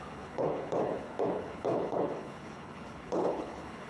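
Fingertip taps on a large touchscreen display while typing on its on-screen keyboard: about six irregular knocks, with a longer pause before the last one.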